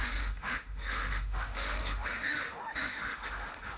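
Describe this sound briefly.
A flock of domestic ducks quacking, many short calls overlapping without a break.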